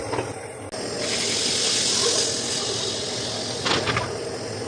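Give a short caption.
Butter sizzling in a hot frying pan as eggs fry.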